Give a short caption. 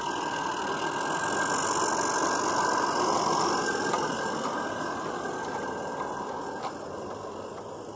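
Regner Konrad G-scale live steam locomotive and open wagons passing on garden railway track.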